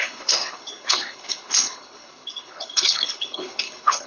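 Close-miked chewing of soft bread, with wet mouth clicks about every half second. Near the end comes a short crackle of soft pull-apart bread being torn apart.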